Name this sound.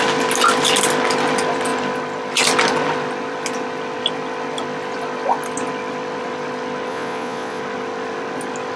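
plastic bag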